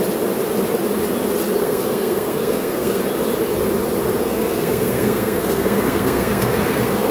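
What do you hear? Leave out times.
Honeybees buzzing steadily around an opened hive: a dense, even hum.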